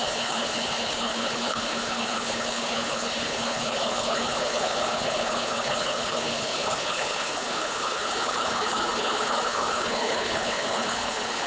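Handheld hair dryer running steadily: a constant rush of air with a low steady hum. A lower hum drops out about seven and a half seconds in.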